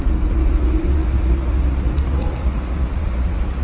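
Steady low hum under faint room noise, with a faint steady tone that fades out about a second in.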